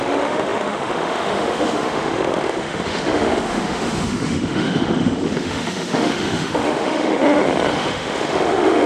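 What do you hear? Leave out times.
Skis hissing and scraping over groomed snow during a downhill run, with wind buffeting the microphone.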